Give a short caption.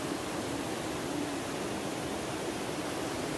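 Steady rushing of a rocky mountain stream, white water pouring over and between boulders in rapids.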